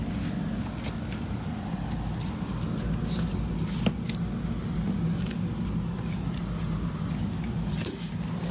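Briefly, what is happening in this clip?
Rain and small hail falling in strong wind, with a low, steady rumble of wind on the microphone through most of it and a few sharp ticks.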